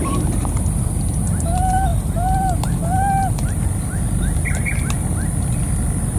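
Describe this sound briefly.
Short, arched coo calls from baby monkeys, each rising and falling in pitch.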